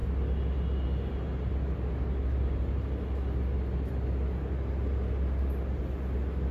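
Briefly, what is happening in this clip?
Steady low rumbling hum with a hiss over it, unchanging throughout.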